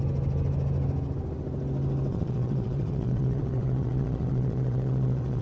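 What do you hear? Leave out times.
Robinson R44 helicopter's six-cylinder Lycoming piston engine and rotor running steadily, heard from inside the cabin with the doors off.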